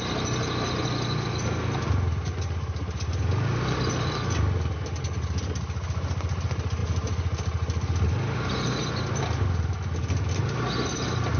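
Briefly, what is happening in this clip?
Small motorcycle engine of a saleng (motorcycle with sidecar) running steadily while riding along a dirt track, swelling in loudness a few times.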